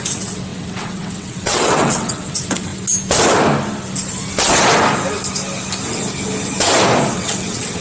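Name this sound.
gunshot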